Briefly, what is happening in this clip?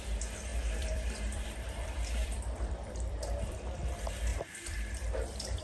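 Handheld shower head running, spraying water over a baby monkey's head and back and splashing onto a tiled floor.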